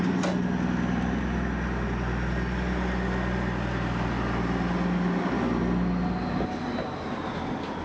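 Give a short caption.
MK45 narrow-gauge diesel locomotive running as it runs around its train.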